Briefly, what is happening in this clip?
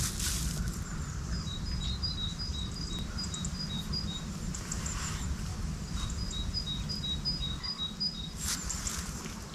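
Birds singing.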